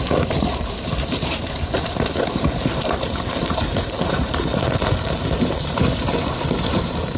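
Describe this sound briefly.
Live experimental noise performance.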